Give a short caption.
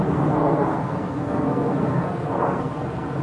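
Close-miked, amplified field recording of a small shallow stream running over rocks, a continuous wash of water noise that swells and eases, with a low rumble underneath.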